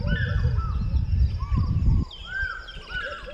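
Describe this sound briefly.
Several birds calling over and over in short, arched notes.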